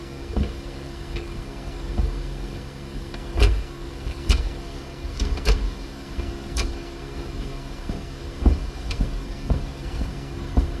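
Irregular clicks and knocks from a VW Transporter T4's gear selector linkage as the gear stick is worked back and forth, the slack coming from its failed linkage bushes. A steady low hum runs underneath.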